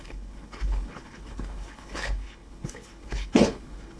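Foil booster-pack wrappers rustling and crinkling as a stack of trading-card packs is pulled from the cardboard box and handled, in scattered soft strokes with a louder crinkle about three and a half seconds in.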